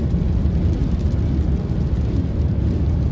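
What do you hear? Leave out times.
Steady low rumble of road, tyre and engine noise inside a moving car's cabin at highway speed.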